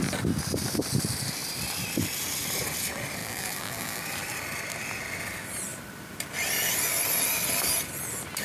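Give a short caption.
Small electric motor and drivetrain of a Losi Night Crawler RC rock crawler whining as it climbs over rocks.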